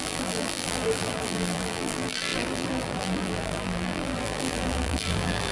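Steady room noise broken by two sharp knocks, the louder one about two and a half seconds in and a second near the end.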